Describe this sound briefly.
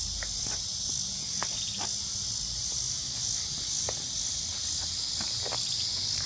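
Steady high-pitched drone of an insect chorus, with a few light clicks scattered through it.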